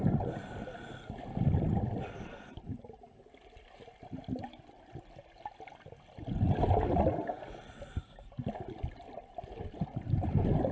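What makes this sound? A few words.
bubbles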